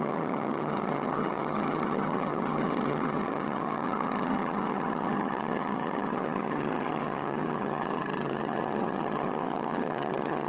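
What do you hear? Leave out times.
Police helicopter hovering low overhead: loud, steady rotor and engine noise that goes on without a break.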